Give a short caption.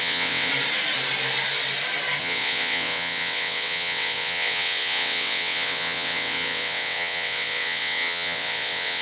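Toy quadcopter's small electric motors and propellers whining in flight.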